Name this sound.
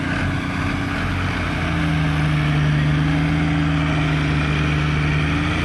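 tractor engine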